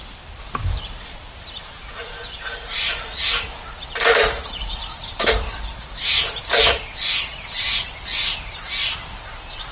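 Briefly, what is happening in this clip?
Scattered metallic knocks and clanks from work on the steel track of a Woodland Mills HM126 bandsaw mill and its blocks.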